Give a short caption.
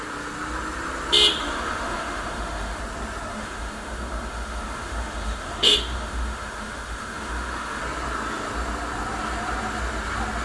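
Motorcycle riding at low speed with a steady engine and wind rumble, and three short, identical horn toots.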